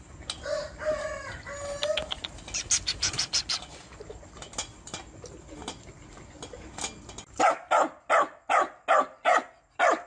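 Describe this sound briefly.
A dog eating from a steel pot, with faint scattered clicks against the metal.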